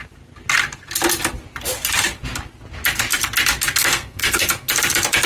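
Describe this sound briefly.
Typing on a typewriter-style mechanical keyboard with clicky blue switches and round keycaps: quick runs of sharp key clicks, broken by short pauses.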